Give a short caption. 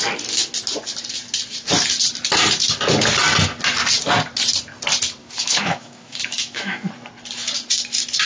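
Small dog's claws clicking and scrabbling on a wooden floor in quick, irregular bursts as it jumps about and has a harness put on.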